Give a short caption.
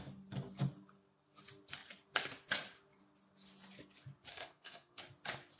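An oversized Fairy Blessings Oracle card deck being shuffled by hand, overhand style: quick, irregular slaps and riffling of the cards as they pass from one hand to the other, with a faint steady hum underneath.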